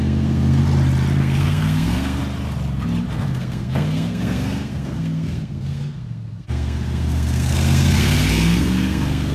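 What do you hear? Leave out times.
1984 Dodge Ram pickup's engine revving up and down as the truck drives through mud.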